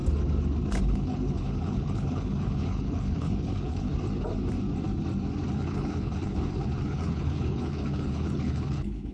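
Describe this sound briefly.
Cammed C7 Corvette Z06's supercharged 6.2-litre V8 idling steadily on a stage 2 cam that has not yet been tuned.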